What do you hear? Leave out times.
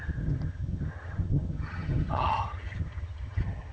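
Indistinct voices over wind rumbling on the microphone.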